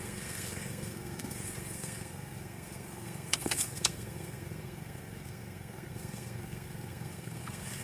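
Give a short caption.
Homemade wire-and-net bird trap springing shut on bare dirt.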